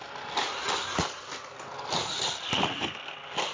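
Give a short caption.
Battery-powered Hot Wheels track booster running, its spinning wheels launching die-cast cars around the plastic track.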